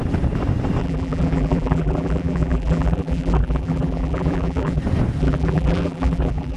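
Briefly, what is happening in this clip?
Steady wind rush and buffeting on the microphone of a BMW F 850 GS motorcycle underway, loud and heavy at the low end.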